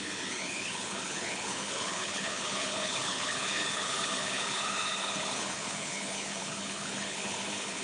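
Dyson CY22 Cinetic Big Ball Animal cylinder vacuum running, very noisy, its floor head pushed over a shag rug and a laminate floor. A steady hum and rush of air, with a whine that rises about one and a half seconds in and falls away about five and a half seconds in.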